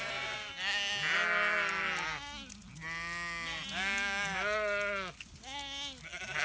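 A flock of sheep and lambs bleating, one call after another with several overlapping, about eight calls in all.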